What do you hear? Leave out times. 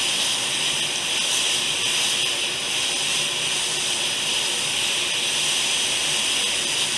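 Hot air rework station blowing a steady hiss of hot air to reflow a chip on a circuit board.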